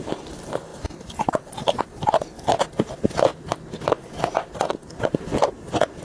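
Close-miked chewing with crisp, crunchy bites, about two or three crunches a second; faint mouth clicks at first, the crunching getting louder after about a second and a half.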